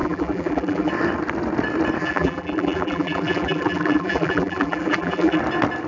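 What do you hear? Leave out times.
Road bicycle rolling on tarmac, heard from a camera mounted on the bike: steady tyre and wind noise with a constant hum, broken by frequent short clicks and rattles as the mount jolts over the road surface.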